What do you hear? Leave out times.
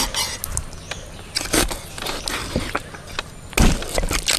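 Irregular scraping and rustling with scattered sharp knocks and clicks, some of them hard, others light.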